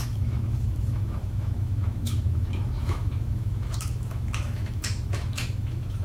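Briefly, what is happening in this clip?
A person chewing mouthfuls of a cheeseburger close to the microphone.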